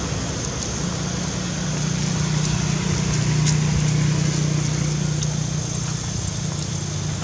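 A steady low drone, like a motor running nearby, over a constant outdoor hiss; it swells slightly about halfway through, with a few faint clicks.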